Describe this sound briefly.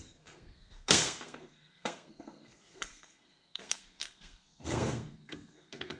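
Pneumatic impact wrench (rattle gun) run in reverse in several short bursts, each dying away in a falling whine, as it undoes the threaded inserts of a 1UZ-FE hydraulic fan pump. Metal clicks of the socket and parts on the steel bench come between the bursts.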